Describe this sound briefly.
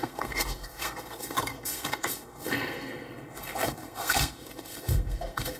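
A deck of tarot or oracle cards being handled and shuffled in the hands: a scatter of small papery clicks and short rustles.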